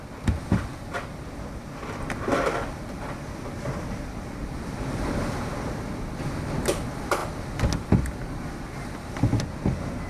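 Hurricane wind gusting: a steady rushing noise that swells near the middle, broken by about ten short, sharp pops and knocks.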